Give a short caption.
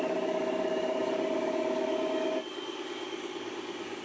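Simulated Tatra 813 air-cooled V12 diesel engine sound from an ESP32 RC-truck sound controller, revved up and down. Long stretches at raised revs carry a whine that climbs slowly and drops sharply as the throttle closes, before the engine settles back to a lower run.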